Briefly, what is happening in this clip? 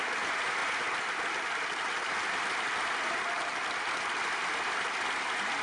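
Concert audience applauding steadily and densely, heard from among the seats.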